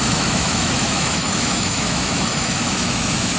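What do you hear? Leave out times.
Steady hiss of rain over city traffic on wet pavement.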